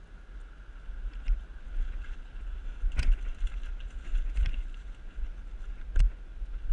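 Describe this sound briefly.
Bicycle jolting over a rough, rocky woodland path: irregular low bumps and rattles as the wheels go over roots and stones, with several sharp knocks.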